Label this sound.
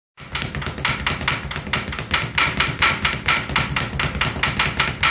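speed bag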